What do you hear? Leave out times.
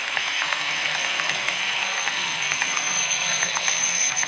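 Bachmann Blue Pullman OO-gauge model train running on the layout track.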